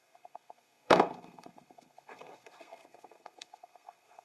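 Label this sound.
mixing stick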